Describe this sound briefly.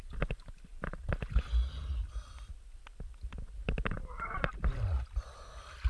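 Harbor water sloshing and gurgling around a diver's camera as it dips under the surface and back out, with bubbling.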